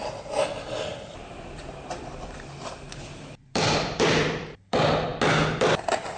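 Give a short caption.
Leatherworking tools on leather over a plastic board: a blade cutting and a scribe marking thick leather, heard as scraping and rubbing with many small clicks, broken into short pieces by edits.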